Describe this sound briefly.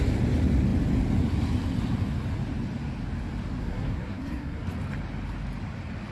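Traffic on a wet, slushy street.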